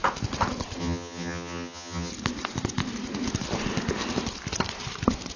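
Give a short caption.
Close-miked ASMR hand sounds.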